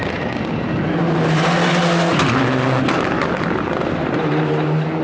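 Rally car engine running hard through a tarmac corner. Its note drops sharply about two and a half seconds in, then picks up again, with a few sharp cracks along the way.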